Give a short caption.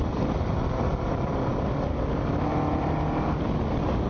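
Westfield kit car's engine running hard on track, heard onboard under a constant rush of wind and road noise.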